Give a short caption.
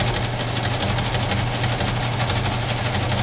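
Teletype transmitter distributor reading 5-level punched paper tape while the teleprinter prints the message onto a paper strip, at about 60 words a minute. The result is a steady, rapid mechanical clatter over the steady hum of the machines' electric motors.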